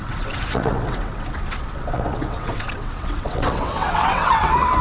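Water lapping and sloshing around a small boat moored against bridge pilings, a steady low rush with a few small knocks. A wavering squeal starts in the last second and a half.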